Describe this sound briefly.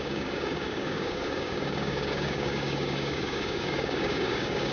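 Helicopter hovering on a long lifting line, its rotor and engine running steadily.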